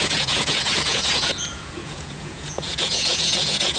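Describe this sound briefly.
Fast back-and-forth rubbing along the edge of a vegetable-tanned leather wallet with a wooden edge slicker, burnishing the edge. It comes in several bouts of quick, even strokes with short pauses between.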